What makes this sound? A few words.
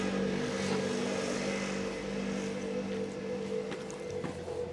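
car engine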